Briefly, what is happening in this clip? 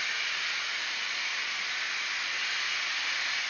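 Trix Express model trains running on the layout's metal track: a steady whirring hiss that does not let up.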